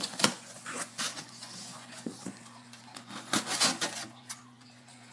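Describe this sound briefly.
Scissors cutting the packing tape on a cardboard shipping box and the flaps being pulled open: a run of snips, scrapes and cardboard rustles.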